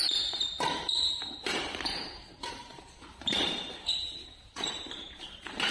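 Badminton doubles rally: a quick run of sharp racket hits on the shuttlecock mixed with shoe squeaks and footfalls on the court floor, about one to two impacts a second, in a reverberant hall.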